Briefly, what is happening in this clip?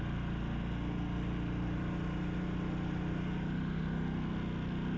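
An engine running steadily at an even pitch and loudness, with no break or change.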